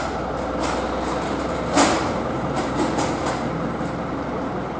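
Steady low rumble of station ambience with scattered light clicks and one sharper knock about one and a half seconds in.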